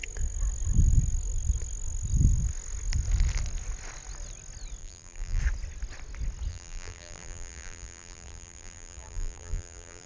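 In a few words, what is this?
insects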